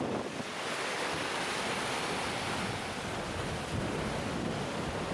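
Sea surf washing on the shore, its hiss swelling about half a second in and easing off, with wind buffeting the microphone throughout.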